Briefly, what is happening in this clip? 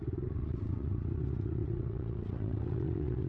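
Single-cylinder four-stroke dirt bike engine running steadily under throttle.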